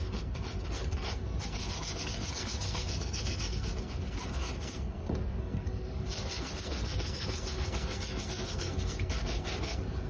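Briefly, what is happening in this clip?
Horsehair shoe brush swept rapidly back and forth over a leather shoe upper, buffing the polish.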